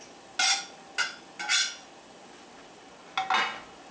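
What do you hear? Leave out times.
Metal spoon clinking and scraping against a metal muffin top tin as ground meat is spooned into the cups: a handful of short, separate clinks with pauses between.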